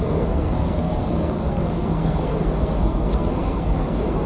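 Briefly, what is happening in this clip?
Steady low rumble of a train approaching in the distance, with a few faint short high chirps.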